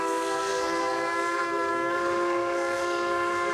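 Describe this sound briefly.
Passenger cars of a steam train rolling past.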